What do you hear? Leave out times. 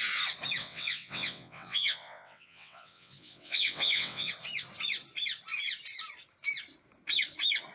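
Rose-ringed parakeets calling in a nest box.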